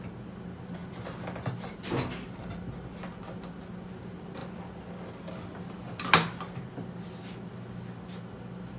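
Hands handling a computer monitor and its cables: a few light clicks and a short rustle, then one sharp knock about six seconds in, over a steady low hum.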